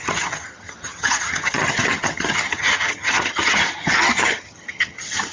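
Cardboard retail box of an Amazon Echo Dot being opened by hand from the side flap and its insert slid out: a string of scrapes, rustles and small clicks.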